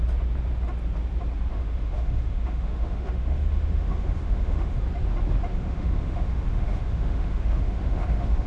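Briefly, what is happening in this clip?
Ram Power Wagon pickup driving along a rough dirt track, heard from inside the cab: a steady low rumble of engine and tyres with scattered small knocks and rattles.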